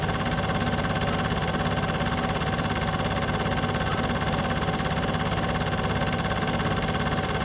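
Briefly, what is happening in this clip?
Cine film projector running steadily: an even motor hum with a fast, regular mechanical chatter from the film-advance mechanism.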